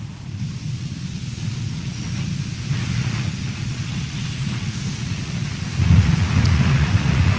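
Low rumble and shuffling of a church congregation kneeling down, louder about five and a half seconds in.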